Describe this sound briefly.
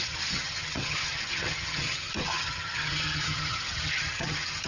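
Ground beef, green beans and basil leaves sizzling in a nonstick frying pan while being stir-fried with a wooden spatula, which knocks and scrapes against the pan many times at an irregular pace.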